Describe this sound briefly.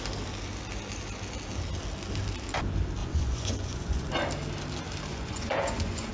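Oil sizzling around the edge of a millet-and-sago batter uttapam on a hot nonstick tawa, a steady hiss with a few sharp clicks scattered through it.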